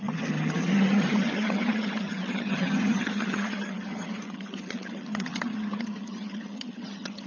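Off-road SUV engine pulling through deep mud, its revs rising and falling in about three surges.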